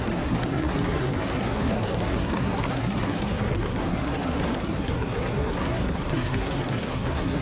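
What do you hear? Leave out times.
Honda motorcycle engine running at road speed, heard from the rider's seat under heavy wind rush on the phone's microphone. It is loud and steady, with the engine note rising slightly a few times.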